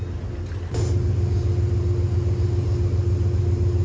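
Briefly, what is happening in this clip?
Metro-North electric multiple-unit train pulling into the station and braking, its motors winding down in a falling whine.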